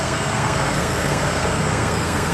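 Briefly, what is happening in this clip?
Ferryboat's engine running steadily, heard from the open deck over churning water.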